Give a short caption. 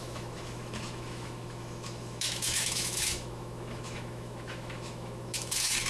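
Aluminium foil crinkling in short, scattered bursts as hands move breaded fish fillets around on a foil-lined baking sheet, over a steady low hum.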